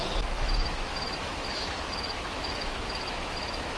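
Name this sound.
knocking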